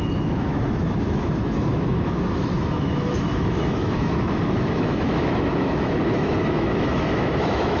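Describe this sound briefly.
R62A subway train approaching through the tunnel, a loud steady rumble of wheels on rail.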